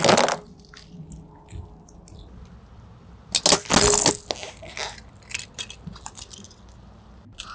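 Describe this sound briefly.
A car tyre crushing brittle objects on asphalt, hollow chocolate eggs and plastic toy pieces, with crackling crunches. There are three bouts.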